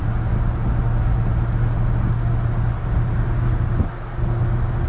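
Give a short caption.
A 1966 Ford F100 pickup's 302 (5.0-litre) V8, a swap for the original 352, running steadily at cruising speed with road rumble, heard from inside the cab. A few faint sharp clicks come through now and then.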